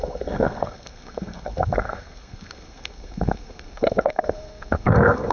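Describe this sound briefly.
Underwater camera audio.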